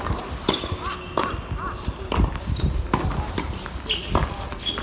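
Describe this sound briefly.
Tennis ball being struck by racquets and bouncing on a hard court during a rally, a series of sharp pops at uneven spacing, with players' footsteps.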